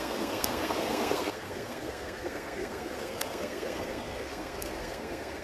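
Shallow creek water rushing over rocks in riffles, a steady even rushing that softens slightly a little under one and a half seconds in.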